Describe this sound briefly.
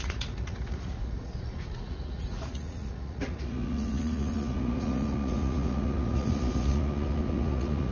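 Two aerosol spray-paint cans hissing as they spray paint onto a tub of water for hydro-dipping.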